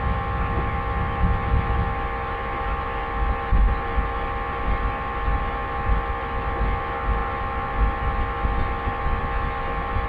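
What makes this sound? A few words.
vehicle interior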